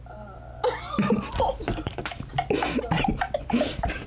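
Laughter in irregular breathy bursts with short voiced bits, starting after a brief lull about half a second in.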